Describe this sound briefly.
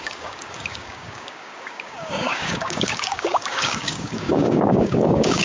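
Shallow water splashing in irregular bursts as a caught lenok thrashes against the fisherman's hands, with quieter stretches between the bursts.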